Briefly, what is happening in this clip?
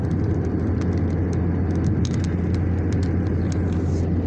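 Car cabin road noise at highway speed: a steady low drone of engine and tyres, with a few brief knocks from the road surface.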